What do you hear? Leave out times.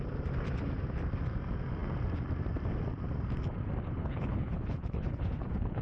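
Loud, steady wind rush on the microphone of a motorcycle riding at speed, with the bike's running noise underneath.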